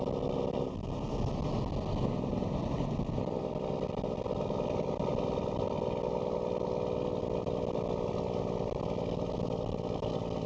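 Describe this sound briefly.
Cummins 330 diesel engine of a Freightliner semi truck, heard from inside the cab as the truck pulls along the highway. The engine note holds steady for long stretches and breaks off a few times before settling again.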